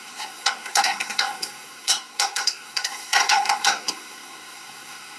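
Irregular light metallic clicks and taps as the compression nut on a copper line is fitted and threaded by hand onto a water-pump pressure switch, lasting about four seconds.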